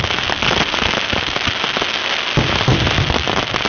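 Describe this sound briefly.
Professional fireworks display: a dense, continuous crackling, like heavy rain, from gold glittering effects.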